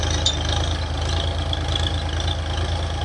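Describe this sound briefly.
Massey Ferguson 7250 tractor's three-cylinder diesel engine running steadily while pulling a mulch-film laying implement, slowly growing fainter as the tractor moves away.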